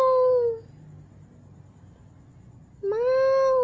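Domestic cat yowling: a long drawn-out call that trails off under a second in, then another starting about three seconds in, each steady in pitch and dipping slightly as it ends.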